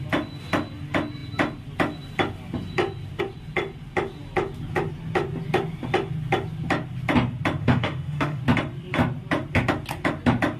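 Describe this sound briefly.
Butcher's cleaver chopping goat meat and bone on a wooden log chopping block.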